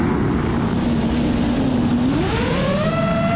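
DJI FPV drone's motors and propellers whining over a rush of air noise. The whine holds a low pitch, then climbs steadily from about two seconds in as the motors speed up.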